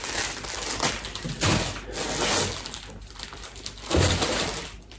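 Rustling and crinkling as yarn cakes are handled and sorted, with two soft thumps: one about one and a half seconds in, another about four seconds in.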